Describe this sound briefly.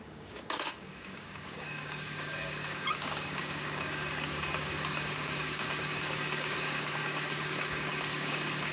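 Metal lathe running steadily with a low hum as a steel ball stud spinning in its chuck is polished with abrasive cloth.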